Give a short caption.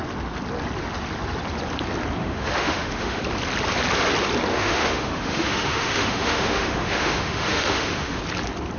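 Seaside ambience of water washing and wind.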